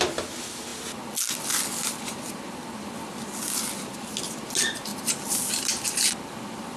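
A banana being peeled by hand and scraped with a small metal spoon: a series of short tearing and scraping sounds, the sharpest a crisp click about one and a half seconds in.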